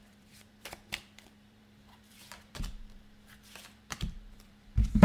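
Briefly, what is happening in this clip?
A deck of tarot cards being shuffled by hand.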